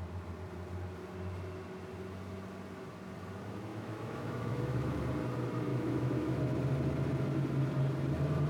Sound effects > Vehicles
zodiac engine 2*300cv
300cv, boat, motor, water, zodiac